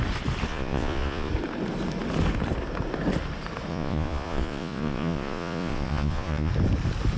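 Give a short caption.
Wind buffeting the microphone in irregular gusts, a low rumble over a steady rushing hiss.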